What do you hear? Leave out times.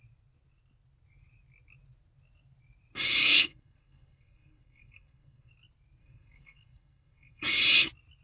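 Barn owl owlets giving their hissing food-begging calls.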